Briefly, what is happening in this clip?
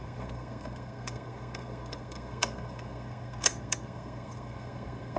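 Metal clicks and clinks of a transmission synchronizer and shift fork being slid down onto the main shaft and settled in place.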